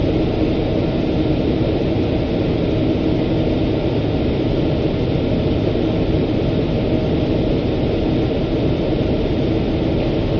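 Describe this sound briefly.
Cabin noise of a Boeing 747-400 taxiing, its General Electric CF6-80C2 turbofans at low taxi power: a steady low rumble with a faint steady hum, no change in level.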